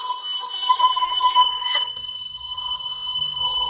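A Fluke Networks Pro 3000 tone probe sounds a steady, high-pitched tone through its speaker while it picks up the tracing signal on the wire. The tone gets somewhat quieter about two seconds in, with a click there, and grows louder again near the end.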